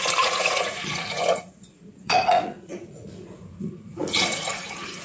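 Water poured from a glass into a steel pressure cooker onto soaked split lentils, splashing into the pan. One pour of about a second and a half, a short sharp sound a moment later, then a second, fainter pour near the end.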